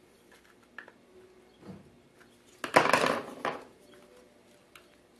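Handling noise of a dishwasher's corrugated plastic fill hose and its plastic clip being worked free by gloved hands: a few light clicks, then one loud clatter of just under a second a little past halfway.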